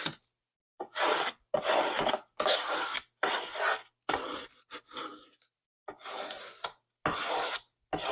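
Plastic scraper tool rubbed in repeated short strokes over transfer tape, burnishing adhesive vinyl onto a paper gift box lid. Each stroke is a dry scratchy rasp, coming about one to two a second with brief gaps between.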